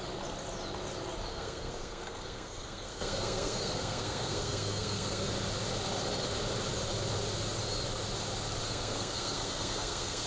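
Kilauea fissure lava fountain: a steady rushing noise with a strong low rumble. About three seconds in it abruptly becomes louder and deeper.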